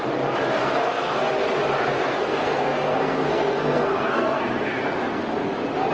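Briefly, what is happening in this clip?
Engines of dirt-track modified race cars running hard at racing speed: a loud, steady engine noise with no let-up as the cars race down the straight and into the turn.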